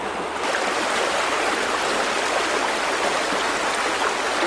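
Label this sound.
stream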